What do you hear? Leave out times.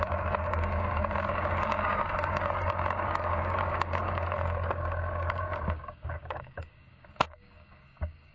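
Motorcycle engine running at a steady pace, with wind noise rushing over an on-bike camera mic.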